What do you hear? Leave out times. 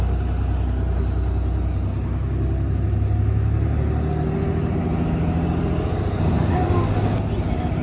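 Bus engine and road noise heard from inside the cabin, a steady low drone.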